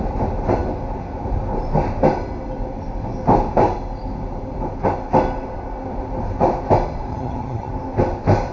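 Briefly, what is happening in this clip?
Train running on jointed track: a steady rumble with wheels clacking over the rail joints.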